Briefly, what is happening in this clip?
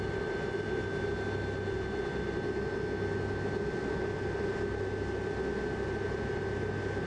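Tupolev Tu-154B-2's three rear-mounted Kuznetsov NK-8-2U turbofans running while the airliner taxis, heard from inside the passenger cabin.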